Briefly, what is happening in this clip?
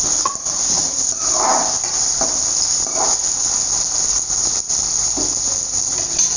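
Sliced onion, curry leaves, chana dal and garlic sizzling steadily in hot oil in an aluminium kadai, with a steel ladle scraping and knocking against the pan now and then as they are stirred.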